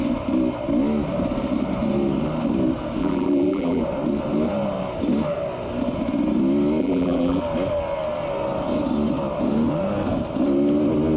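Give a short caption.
Off-road dirt bike engine revving up and down.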